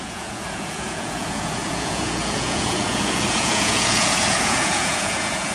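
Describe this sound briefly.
Scania K410IB six-by-two coach drives past close.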